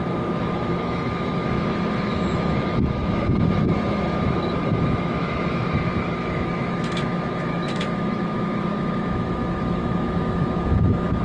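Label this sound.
jet engine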